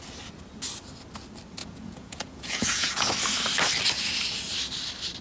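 A picture book's paper page being turned by hand: a soft swish about half a second in, then a longer papery rustle with a sharp crackle at its loudest point a little past the middle.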